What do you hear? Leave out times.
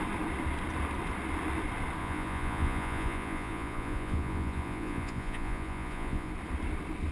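Wind rushing over a helmet camera's microphone while a bicycle rolls along a paved path.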